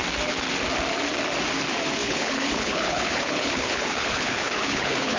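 Steady rain falling: a continuous, even hiss of raindrops on stone paving and umbrellas.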